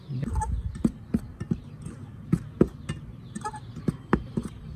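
Metal fork clinking and scraping against a stainless steel mixing bowl while stirring dry flour and baking powder, in irregular taps two or three a second.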